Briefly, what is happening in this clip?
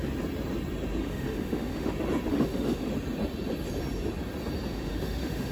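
Herzog ballast hopper cars of a freight train rolling past.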